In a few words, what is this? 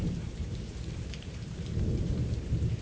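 thunderstorm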